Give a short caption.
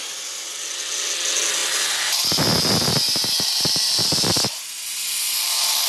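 An angle grinder's cut-off wheel cutting through steel angle iron, followed after a short pause by a gas forge being lit.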